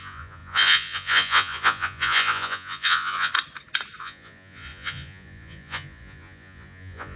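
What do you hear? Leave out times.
Parts of a Hilti reciprocating saw clicking and clinking as they are handled and fitted back together by hand during reassembly.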